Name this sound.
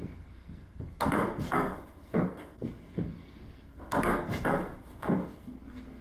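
table tennis ball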